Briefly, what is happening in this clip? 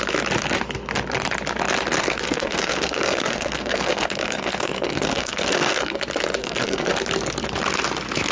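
A plastic candy wrapper crumpled and crinkled close to the microphone.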